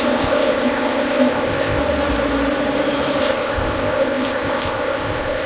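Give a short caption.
A colony of Asian honeybees (Apis cerana) humming steadily as the bees crowd around their opened log hive and the basket set over it.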